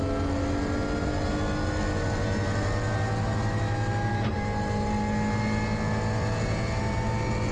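BMW E36 rally car's engine pulling hard, its pitch climbing steadily in fifth gear, then a quick upshift to sixth about four seconds in, after which the revs dip and climb again. Heard from inside the cockpit, with road noise underneath.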